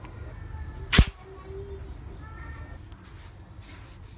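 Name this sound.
ratchet screwdriver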